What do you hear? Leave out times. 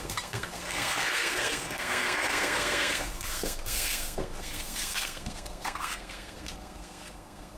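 Hand work on leather.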